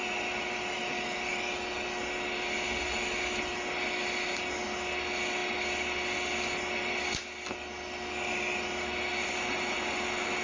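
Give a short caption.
DC TIG welding arc, running as a steady hiss and buzz with a freshly sharpened tungsten.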